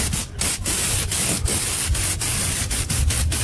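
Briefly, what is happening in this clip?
Gravity-feed paint spray gun hissing as it sprays paint, broken into many short bursts with brief gaps.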